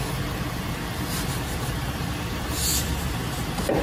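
The 2016 Ford F-150's 3.5-litre naturally aspirated V6 idling with a steady, quiet low rumble and no sound of exhaust leaks.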